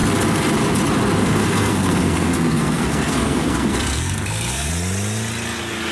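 Kubota DC-70 combine harvester's diesel engine running steadily while it cuts and threshes rice. About four seconds in, the engine note rises and holds at a higher pitch.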